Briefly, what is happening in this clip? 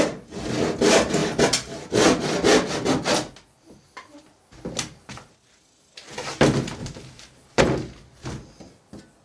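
Handsaw cutting through a wooden panel by hand in fast, even back-and-forth strokes, with two short breaks.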